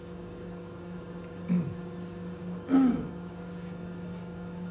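Drinks vending machine running with a steady hum while it prepares a hot soya milk. Two short, loud noises break in, one just under two seconds in and another about a second later.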